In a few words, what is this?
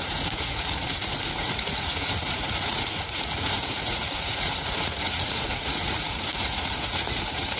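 sparkler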